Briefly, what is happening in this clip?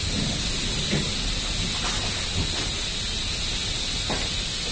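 Scissors cutting through a sheet of craft foam (foamy) and a paper template, a few faint irregular snips over a steady hiss.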